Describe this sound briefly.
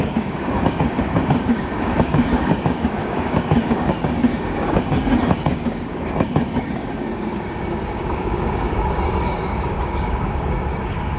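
Shatabdi Express LHB coaches passing at speed, their wheels clattering rapidly over the rail joints.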